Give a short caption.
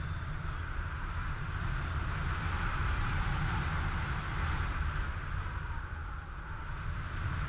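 Wind rushing over the microphone of a camera on a paraglider in flight.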